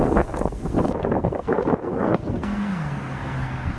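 Wind buffeting the microphone outdoors, gusty and uneven, then steadier after a cut about two-thirds of the way through, with a faint low hum that drops in pitch near the end.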